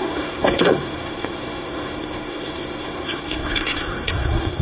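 Handling noise from a landed largemouth bass and its topwater lure in a boat: a sharp knock about a second in, then a few light clicks and rattles a little before the end.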